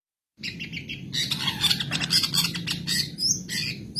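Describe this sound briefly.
Long-tailed shrike (cendet) singing.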